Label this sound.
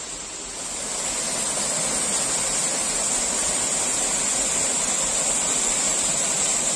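waterfall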